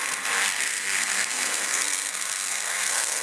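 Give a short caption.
Small battery-powered toy robots, including a Hexbug Bobble Bot, buzzing and whirring steadily as their little electric motors drive them across a hard floor, with a few sharp clicks.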